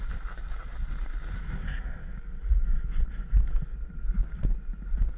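Wind buffeting an action camera's microphone while riding a chairlift, a steady low rumble with a faint steady whine, broken by scattered clicks and a burst of clattering knocks near the end.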